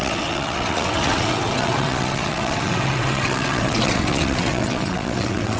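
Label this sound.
engine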